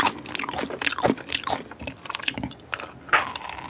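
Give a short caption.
Close-miked chewing of raw palm weevil larvae (coconut worms) soaked in fish sauce: a dense, irregular run of wet mouth clicks.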